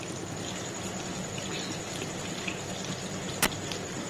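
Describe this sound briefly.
Oil sizzling steadily as whole masala-coated fish shallow-fry in a nonstick pan.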